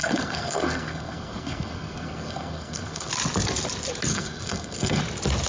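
Scattered knocks and clicks of gear being handled on a small boat's deck. Two light ones come early, then a run of sharper, heavier knocks over the last couple of seconds.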